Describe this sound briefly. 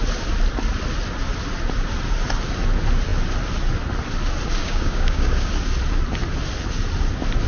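Street ambience: wind rumbling on the microphone over steady road traffic.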